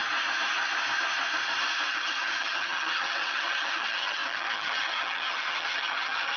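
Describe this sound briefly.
Narrow-gauge steam train passing: a steady, even noise of the coaches rolling along the track, with no separate chuffs or clanks.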